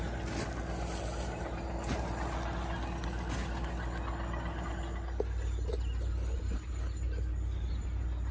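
A steady low mechanical drone, like an engine running, holding on with only slight changes in level.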